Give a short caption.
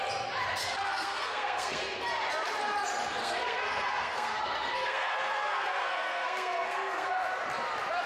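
Live game sound of a basketball game in a gymnasium: a ball bouncing on the hardwood court among many overlapping indistinct voices of players and spectators, echoing in the large hall.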